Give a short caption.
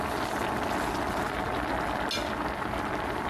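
Spicy Korean chicken stew boiling hard in a pot: a steady crackling hiss of bursting bubbles.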